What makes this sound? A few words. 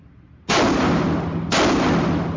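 pistol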